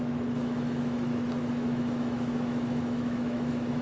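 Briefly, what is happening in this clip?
A steady low hum throughout, with a few sharp echoing knocks of drill rifles and boots striking a hard hall floor.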